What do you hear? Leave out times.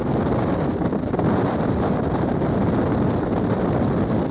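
Wind buffeting the microphone of a moving passenger train, over the train's steady running noise.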